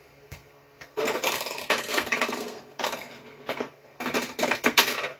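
Hard plastic rattling and clattering from a vintage Bats in the Belfry tower game as a ball is dropped into it. A dense rattle of nearly two seconds starts about a second in, followed by several shorter clattering bursts.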